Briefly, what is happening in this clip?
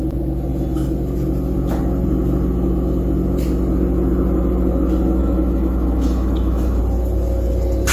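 Frigidaire Professional upright refrigerator and freezer running with a steady low hum made of several constant tones, with a few faint taps.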